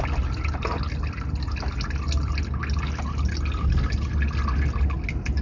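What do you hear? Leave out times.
Engine oil draining from the oil pan into a catch pan: a running trickle of liquid with scattered small drips and splashes.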